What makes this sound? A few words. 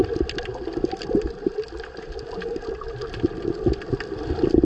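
underwater water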